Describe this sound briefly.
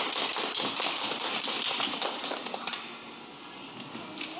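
Applause.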